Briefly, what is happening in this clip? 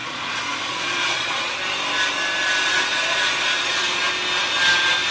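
Jobsite table saw ripping a board lengthwise: after a few knocks.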